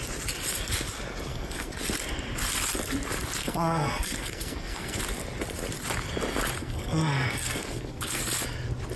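Footsteps crunching through dry leaf litter and brushing past pine branches, with a couple of short vocal sounds near the middle.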